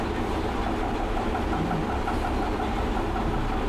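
Steady low rumble of a running engine, with a fast pulsing tone of about six beats a second starting about half a second in.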